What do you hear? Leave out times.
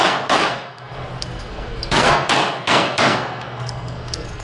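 Handgun shots fired in quick strings, each shot echoing off the walls of an indoor range.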